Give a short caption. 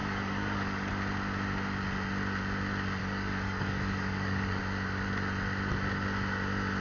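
Motorcycle engine running while being ridden.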